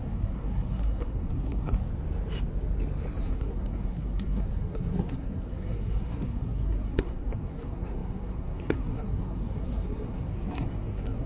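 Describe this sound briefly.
Close-up chewing and biting of coconut-braised pork ribs, a run of small wet mouth clicks and crunches.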